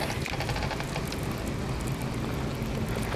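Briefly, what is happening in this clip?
A few sharp knocks and clicks of gear being handled on a bass boat deck.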